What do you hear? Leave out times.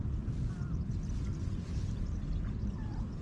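Wind buffeting the camera microphone, a steady low rumble.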